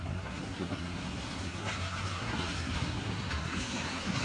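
Gale-force windstorm gusts: a continuous rushing roar with heavy low rumble, building toward the end, with a few scattered clatters of blowing debris.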